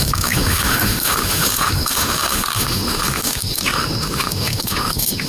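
Pencil scratching on drawing paper in quick, irregular shading strokes, with a sharper tap about three and a half seconds in.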